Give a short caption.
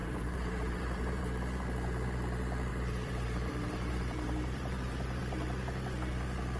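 Komatsu bulldozer's diesel engine running steadily.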